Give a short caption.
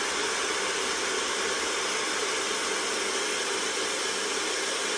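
VS Sassoon handheld hair dryer running with a steady, even rush of air, its nozzle cupped by a hand against an inflatable toy's valve, blowing air in to inflate it.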